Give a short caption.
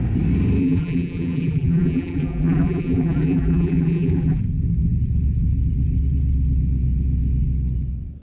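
Supercharged Oldsmobile Cutlass engine held at high revs during donuts, its pitch wavering up and down, over a steady hiss of tyre noise.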